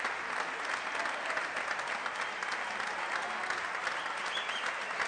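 Concert audience applauding at the close of a live orchestral performance: dense, steady clapping.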